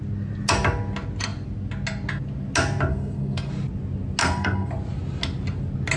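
Torque wrench clicking as the bolts of a wheel spacer are tightened to torque: separate sharp metallic clicks, irregularly spaced, under half a second to about a second and a half apart.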